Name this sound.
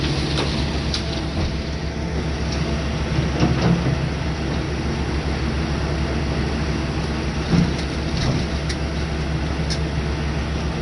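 excavator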